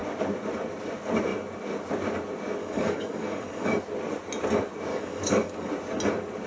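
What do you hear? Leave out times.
Bosch Logixx WAS32461 washing machine in its main wash: the drum turning and tumbling a small wet load of shirts, a steady churning with irregular soft knocks.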